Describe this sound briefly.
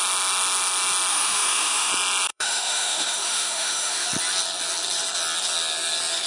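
An electric toothbrush running with a steady buzz.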